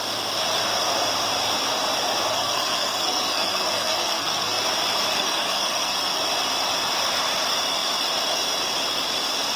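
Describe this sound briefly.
A steady chorus of crickets chirping over an even rushing hiss, with no thunder.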